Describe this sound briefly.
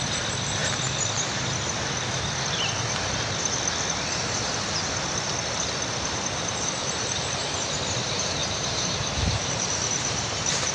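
Insects trilling steadily in the vegetation, with bursts of rapid high-pitched chirping, over a constant background hiss.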